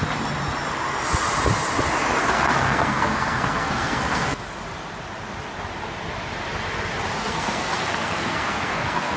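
City bus traffic: a TTC Orion VII hybrid-electric bus turns through the intersection amid street noise, with a few short knocks. After an abrupt change about four and a half seconds in, another city bus drives toward the listener, its engine running louder and louder toward the end.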